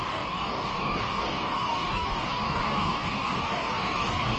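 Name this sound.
river rapids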